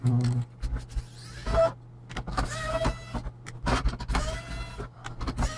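A small electric screwdriver whirring in several short bursts as screws are driven out of a laptop-size hard drive's mounting, among clicks and knocks of the drive and its metal chassis being handled.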